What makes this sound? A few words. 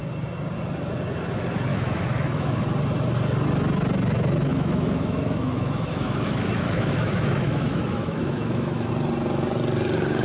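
engine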